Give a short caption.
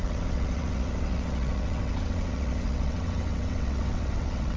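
A motorboat's engine running steadily, an even hum with a low rumble that stays constant throughout.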